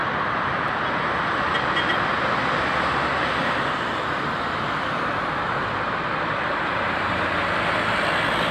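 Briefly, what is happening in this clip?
Steady road traffic noise from a busy multi-lane street, with cars and other motor vehicles passing in a continuous hum.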